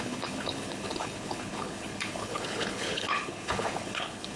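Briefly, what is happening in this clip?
People chewing and biting into toast and baked beans, close-miked mouth sounds, with a few sharp clicks scattered through.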